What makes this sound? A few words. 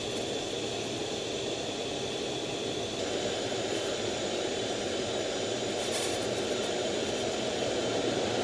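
jet engine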